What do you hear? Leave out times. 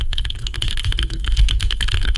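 Continuous typing on a mechanical keyboard with lubed, filmed linear switches (Gateron Black Ink housings with Kailh red stems) in a zebrawood plate and a polycarbonate Mekanisk Klippe T case, with GMK Hammerhead ABS keycaps.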